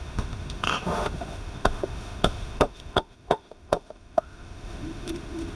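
A heavy cleaver knocks on a round wooden chopping block, with about seven sharp, uneven strikes close together around the middle.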